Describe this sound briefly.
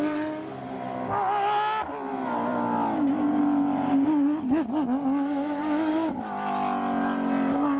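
Porsche 911 GT3 rally cars' flat-six engines revving hard, several cars in turn, the pitch climbing through each gear and dropping on every lift and shift.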